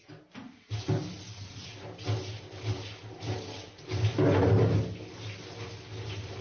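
Water running steadily, as from a tap into a sink, over a low hum; it grows louder about four and a half seconds in.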